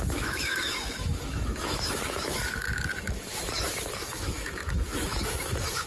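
Spinning reel being wound hard under the load of a hooked yellowtail, with rough handling and wind noise on the microphone. A brief higher-pitched buzz comes about two and a half seconds in.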